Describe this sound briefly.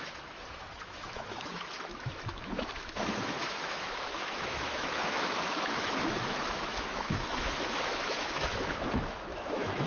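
Shallow river water rushing over riffles around a moving kayak, with kayak paddle blades splashing into the water at irregular intervals.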